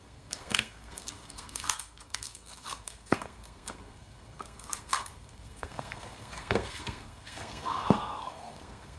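Paper and packaging being handled: crinkling and rustling with irregular sharp clicks and taps.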